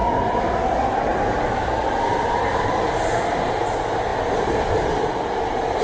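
BART train pulling out of an underground station, its motors whining with a slowly rising pitch as it picks up speed over a steady rumble of the wheels on the track.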